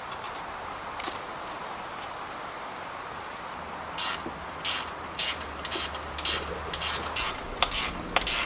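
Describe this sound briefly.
Fitting gear to a metal roof rack.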